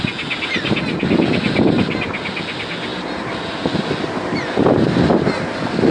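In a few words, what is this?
road traffic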